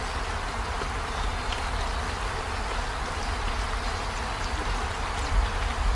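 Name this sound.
ambient noise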